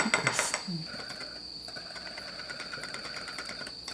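Wire whisk beating egg mixture in a glass bowl: a quick run of clicks against the glass, then a fast, steady rattle for about three seconds, ending in a few more taps.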